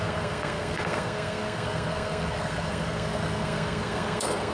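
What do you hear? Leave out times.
Cooling fan of a Universal UPA6500DP power amplifier running steadily, a continuous whirr with a faint hum. A few sharp clicks break in.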